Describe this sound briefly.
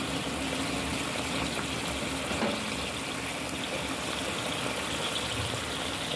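Sardine and tomato sauce simmering and bubbling in a pan, with bottle gourd slices added, over a steady low hum.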